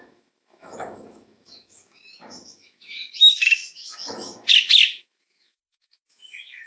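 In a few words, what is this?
starling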